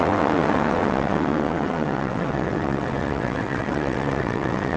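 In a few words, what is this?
airboat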